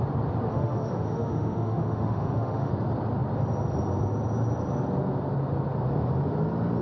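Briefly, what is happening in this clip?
Steady low rumble of road traffic.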